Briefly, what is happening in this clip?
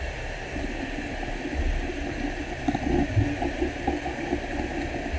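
Underwater ambience: a steady low rumble with water gurgling and swishing.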